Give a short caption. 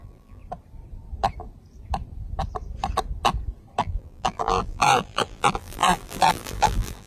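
Domestic fowl calling.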